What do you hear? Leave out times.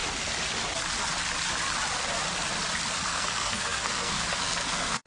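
Artificial waterfall.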